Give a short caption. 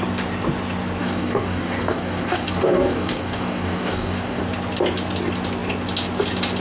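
A wooden spatula stirring and scraping thick, creamy à la king sauce in a pot, giving irregular wet squelching clicks and small knocks against the pot, over a steady low hum.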